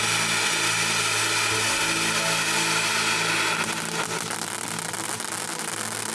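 Starget Neon Parrot cone firework fountain spraying sparks with a steady hiss. About three and a half seconds in, a dense crackling starts as crackling stars burst out of the spray.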